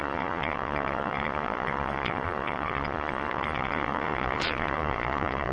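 Waterfall pouring into its pool: a steady, loud rush of falling water.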